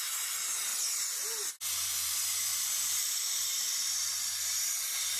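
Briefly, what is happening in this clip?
Acetylene brazing torch burning with a steady hiss while it heats the copper refrigerant joints on a heat pump's compressor and expansion-valve piping to unsweat them.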